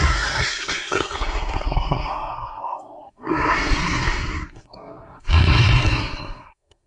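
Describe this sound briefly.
Deep animal roaring and growling.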